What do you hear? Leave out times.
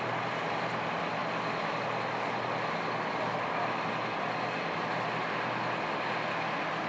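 Aircraft tow tractor's engine running steadily as it tows a jet along the apron.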